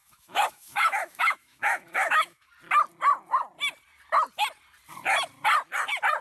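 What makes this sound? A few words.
dog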